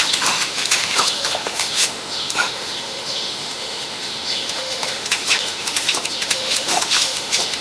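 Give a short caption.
Labrador puppy's paws slapping and splashing in a sheet of hose water on paving stones: quick, irregular splashes and slaps over a steady hiss of running water.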